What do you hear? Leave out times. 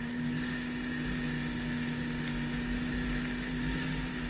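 Ski-Doo Renegade 1200 snowmobile's four-stroke three-cylinder engine, heard from the rider's seat.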